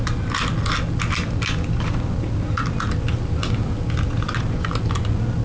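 Irregular light plastic clicks and taps, as of Beyblade tops and a launcher being handled and set up, over a steady low hum.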